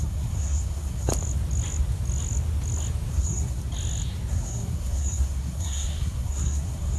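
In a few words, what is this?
insect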